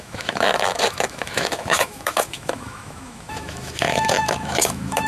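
Purple bracts of a banana blossom being peeled back and snapped off by hand: a run of crisp snaps and crackles. From about three and a half seconds in, a steady tone with a low hum joins in the background.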